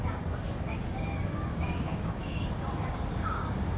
Broadcasting vans, Next to the street, Play basketball, Market consolidation sounds, Rode NT4+Zoom H4n